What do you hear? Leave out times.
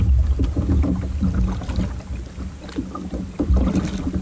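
Double-bladed kayak paddle strokes dipping and splashing in the water, over a heavy low rumble of wind buffeting the microphone.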